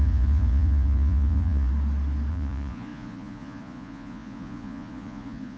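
A deep, steady rumbling drone that fades over about three seconds and then stops abruptly, leaving a fainter low hum.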